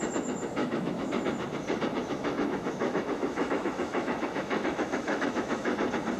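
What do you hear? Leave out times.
Steam locomotive hauling a train of carriages hard up a gradient toward the listener, its exhaust beats coming in a fast, even rhythm and growing steadily louder as it nears.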